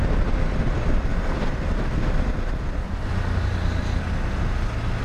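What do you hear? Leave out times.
KTM 390 Adventure's single-cylinder engine running under way at road speed, with wind and road noise.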